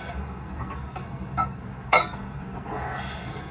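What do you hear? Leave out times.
Kitchen dishes and utensils being handled.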